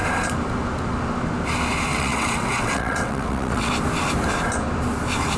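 Airbrush spraying paint in a string of short hissing bursts, about half a second to a second each, over a faint steady hum.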